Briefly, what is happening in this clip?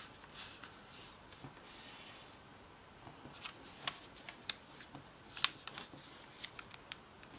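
A sheet of origami paper being folded by hand.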